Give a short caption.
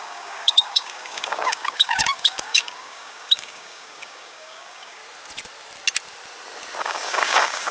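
Masking tape being laid and pressed by hand onto a plastic go-kart body panel, with tape rolls handled on the table. It gives scattered sharp clicks and taps.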